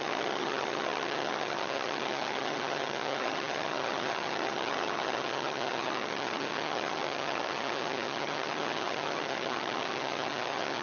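Steady fan-like hiss with a faint low hum from a CNC router running a diode-laser engraving job, its cooling fans and motors running without a break.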